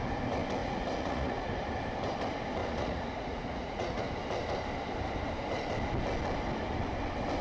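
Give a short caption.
JR E231 series electric train running close alongside the platform: a steady rumble with wheel clatter over the rail joints.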